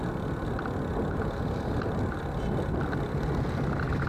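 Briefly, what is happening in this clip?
A motorcycle running at steady riding speed, heard through heavy wind buffeting on the helmet or handlebar microphone, with scattered light ticks and rattles.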